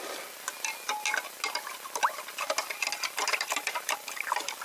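Quick, irregular clicks and light taps, several a second, from a glass jar of drained battery acid while baking soda is worked into it to neutralize the acid.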